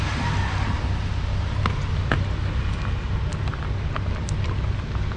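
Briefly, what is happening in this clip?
A dog crunching dry kibble from a plastic tub, heard as scattered sharp clicks and crunches, over a steady low background rumble.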